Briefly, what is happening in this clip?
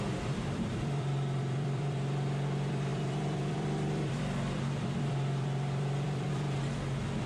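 Limited late model race car's V8 engine running hard, recorded on board.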